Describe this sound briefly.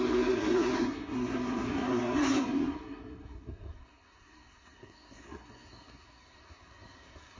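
Union Pacific 4014 Big Boy steam locomotive's whistle sounding a chord of several low notes in two long blasts and a shorter third, over the low rumble of the approaching train.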